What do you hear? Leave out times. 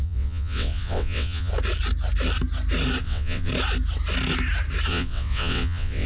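Knife blade shaving curls down a dry stick to make a feather stick for fire-lighting.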